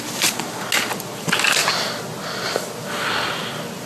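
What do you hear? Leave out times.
Handling noise of small plastic toy figures being moved by hand: scattered light clicks and taps.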